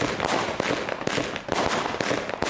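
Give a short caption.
Consumer firework battery (the 'Super Tolle 5') firing.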